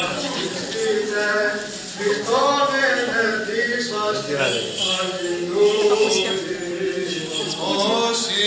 Greek Orthodox baptism - Monastery Osios David, Evia (Euboia)